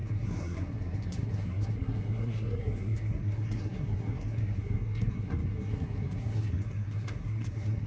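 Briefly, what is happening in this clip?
Claas Axion 850 tractor's six-cylinder diesel engine running steadily under load while pulling a reversible plough.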